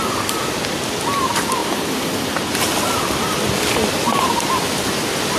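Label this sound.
animal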